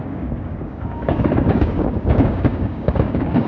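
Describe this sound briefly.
Large fireworks display: a dense run of bangs and crackling shell bursts over a continuous low rumble.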